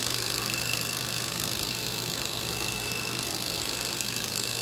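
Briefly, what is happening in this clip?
Corded electric pet hair clippers running with a steady buzz as they shave a cat's fur, the hiss of the blade rising and falling as it moves through the coat.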